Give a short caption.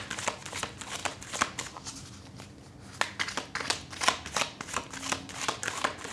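A tarot deck being shuffled by hand: faint, irregular card flicks and taps.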